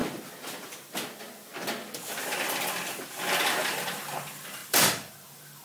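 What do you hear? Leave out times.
A dog clambering up and over a fence: knocks and scrabbling against the fence.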